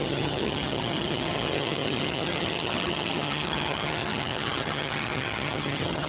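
Motorcycle riding at about 40 km/h: its engine running steadily under a constant rush of road and wind noise, with truck traffic alongside.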